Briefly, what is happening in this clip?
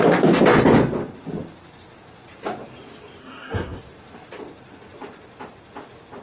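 Hard objects being handled and set down: scattered clicks and knocks.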